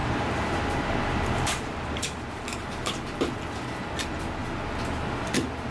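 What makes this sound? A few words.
knife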